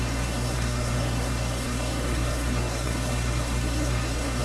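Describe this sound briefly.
Steady electrical hum and buzz that does not change at all, with no soundtrack over it.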